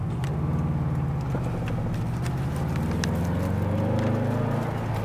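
2006 Subaru WRX STI's turbocharged 2.5-litre flat-four engine pulling away from a stop in first gear, heard from inside the cabin, its revs climbing steadily.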